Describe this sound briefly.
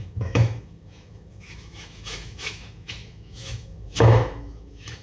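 Cleaver slicing through raw peeled potatoes and knocking on a wooden cutting board: a series of irregularly spaced cuts.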